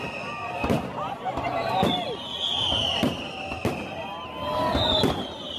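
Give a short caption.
Fireworks display: a steady run of bangs and crackling bursts.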